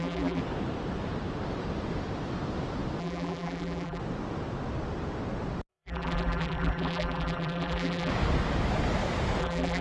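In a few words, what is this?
surf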